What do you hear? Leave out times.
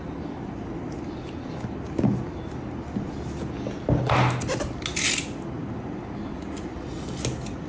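Unboxing: packaging and small accessories being handled.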